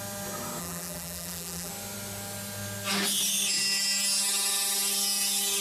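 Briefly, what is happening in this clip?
ino XP 6000 CNC aluminium profile machining centre running with a steady whine.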